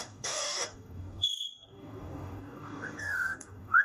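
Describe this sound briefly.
Indian ringneck parakeet whistling and calling: a falling whistle.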